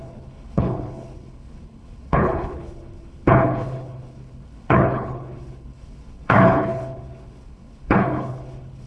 Sound effects > Objects / House appliances
knocking on a glass door with knuckle and finger
Knocking on the glass panels of a shower box. Recorded with Zoom H2.
door, glass, knock, panel, surface